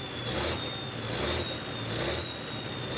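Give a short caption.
International 1066 pulling tractor's diesel engine running hard.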